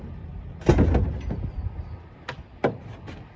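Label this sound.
handling noise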